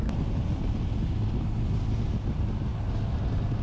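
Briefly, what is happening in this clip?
Heavy wind rushing over the microphone, with a single-cylinder TVS Apache RTR 200 4V motorcycle engine running steadily underneath at cruising speed.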